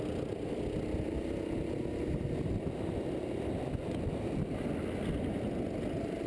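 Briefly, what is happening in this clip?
Go-kart engine heard from on board, running hard at speed, its pitch dipping as it slows for corners and rising again as it accelerates out, over low rumbling wind and road noise.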